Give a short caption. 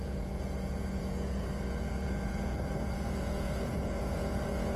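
Walker C19 zero-turn riding mower's engine running steadily. It grows louder as the mower drives up close.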